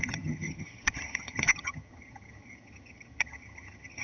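Sea water sloshing and gurgling around an action camera's waterproof housing as it dips below the surface, heard muffled through the case. There are sharp knocks on the housing a little after a second in, the loudest about one and a half seconds in, and a single one near the end.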